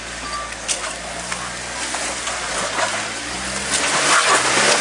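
Jeep Wrangler JK's 3.8-litre V6 engine running at low revs as it crawls over rock, its pitch rising and falling with the throttle. A crackle of short clicks and scrapes builds and grows louder over the last second or so.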